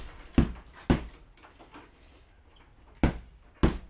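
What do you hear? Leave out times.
Repeated sharp strikes on a small hanging punching bag.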